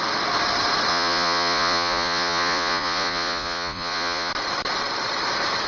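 Nissan Pathfinder engine idling with the air conditioning switched on, heard under the open hood as a steady, even whir.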